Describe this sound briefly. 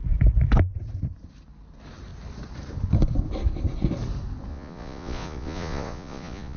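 Close rustling and scuffing of clothing and gear, with footsteps on rubble and weeds, over a deep rumble of wind on a body-worn action camera's microphone.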